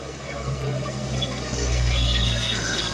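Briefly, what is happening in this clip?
Loaded box truck's diesel engine and tyres passing close by.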